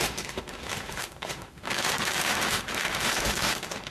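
Clear plastic bag crinkling and rustling as hands rummage through the yarn inside it: light scattered crinkles at first, then dense, louder crinkling from about two seconds in.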